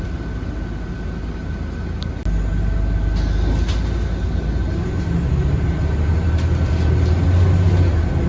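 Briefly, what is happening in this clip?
Scania DC9 nine-litre five-cylinder diesel of a Scania L94UB bus running, heard from inside the passenger cabin as a steady low drone.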